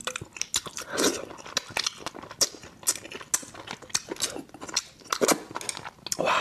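A person chewing and biting food close to a clip-on microphone: rapid wet clicks and mouth smacks, with a couple of longer, noisier moments about a second in and near the end.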